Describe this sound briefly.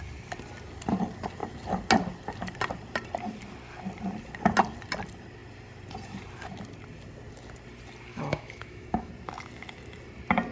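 Wooden spoon stirring caramel syrup in a saucepan, with irregular knocks and scrapes of spoon against pot, a few of them louder.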